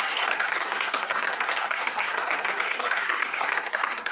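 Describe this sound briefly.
Audience applauding.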